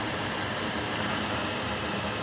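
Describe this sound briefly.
Steady, even hiss of air moving at the repair bench, with no strokes or changes.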